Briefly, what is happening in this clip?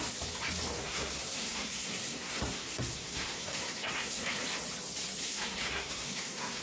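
Water spraying from a handheld shower head onto a soapy Yorkshire Terrier puppy and the bathtub as the shampoo is rinsed out: a steady hiss and splash.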